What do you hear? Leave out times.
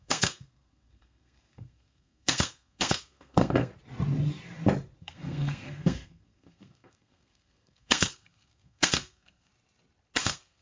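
Pneumatic upholstery staple gun firing staples into a wooden chair frame.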